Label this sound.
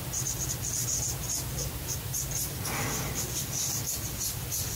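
paintbrush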